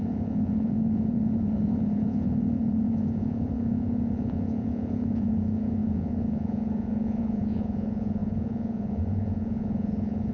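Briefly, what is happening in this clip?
Diesel engine of a Dennis Trident double-decker bus with Alexander ALX400 body, heard from on board, running steadily as the bus slows and draws up.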